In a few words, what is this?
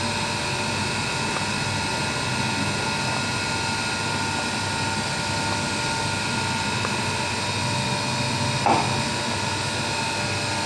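knocking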